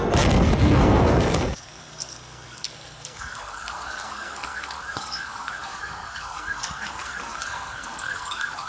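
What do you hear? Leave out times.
Blast roar from the ammonium nitrate explosion overloading the microphone.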